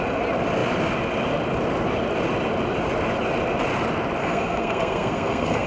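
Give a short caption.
Subway train running.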